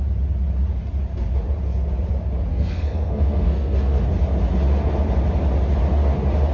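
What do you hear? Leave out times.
Deep, steady rumble of an MTR CNR Changchun electric multiple unit running through a tunnel, heard from inside the passenger car.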